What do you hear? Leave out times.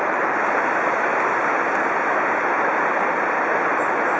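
Steady, unbroken rushing of tall waterfalls plunging down a gorge's cliff faces, at an even level throughout.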